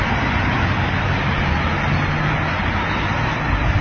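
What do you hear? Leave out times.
Cars of a motorcade driving past on the road, making a steady rush of traffic noise.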